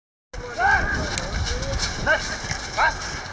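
Snow rugby players roaring together in a pre-match warm-up: a string of short yells that rise and fall, over low rumbling noise. The sound cuts in suddenly about half a second in, after silence.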